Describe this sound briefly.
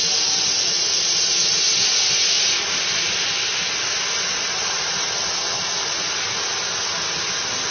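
Airbrush spraying paint, a steady high hiss of compressed air.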